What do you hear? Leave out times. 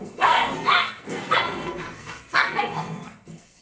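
Dogs barking and yipping in several short bursts as a pitbull-type dog and a smaller stray dog scuffle.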